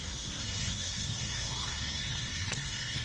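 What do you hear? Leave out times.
Steady outdoor background of a low rumble and a high steady hiss, broken by a few sharp clicks.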